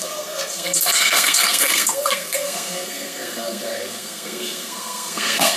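A small amount of liquid poured from a small glass into a plastic tub of cabbage juice: a faint splashing trickle lasting about a second, followed by a single knock near the end.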